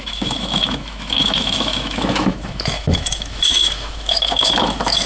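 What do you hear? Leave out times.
Folding photo light box being handled and its panels pressed into place: irregular rustles, taps and small clicks.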